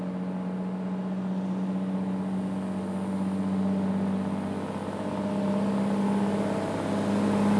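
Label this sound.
truck engine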